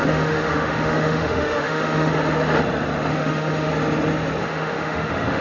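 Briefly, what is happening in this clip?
Diesel engine of a farm machine running at a steady speed, its pitch holding even.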